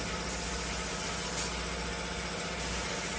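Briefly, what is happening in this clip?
Automatic spray painting machine for cabinet doors running: a steady mechanical hum with a broad hiss from the moving spray gun head and the booth's equipment.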